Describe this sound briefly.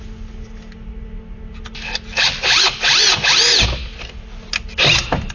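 Power drill run in a series of short trigger pulls.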